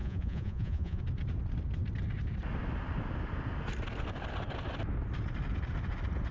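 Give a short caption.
Wind buffeting and road rumble on a steel abrasion-test rig towed behind a car at about 30 mph, with rapid clattering and knocks from its chains and bouncing sample carriers.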